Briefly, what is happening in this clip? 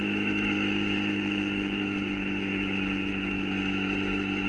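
Motorbike engine heard from the rider's own bike, running at a steady cruising pitch.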